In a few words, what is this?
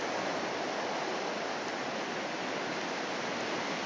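sea waves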